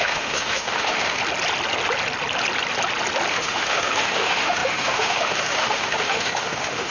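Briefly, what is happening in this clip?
Steady sound of flowing, trickling water, like a small stream.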